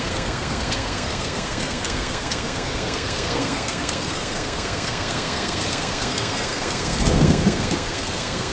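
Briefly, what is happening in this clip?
Heavy rain falling as a steady, dense hiss.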